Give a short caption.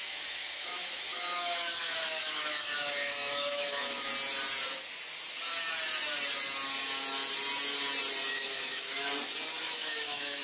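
Angle grinder running loud and steady as its disc grinds along the edge of a rusty steel sheet, a high hiss over a motor whine that sags and recovers in pitch as the disc bites.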